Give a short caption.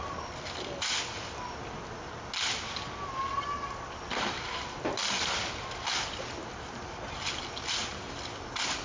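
Sharp slaps and clacks of hands and rifles in a rifle drill performed without spoken commands, the rifles being M1 Garands.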